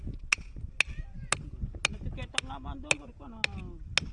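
Machete blade striking spider conch shells to break them open for the meat: sharp hard knocks at a steady pace of about two a second.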